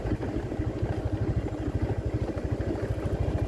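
Small motorcycle engine running steadily while being ridden, a rapid, even putter of engine pulses.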